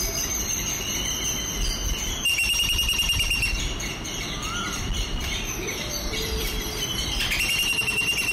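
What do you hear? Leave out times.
Babblers calling.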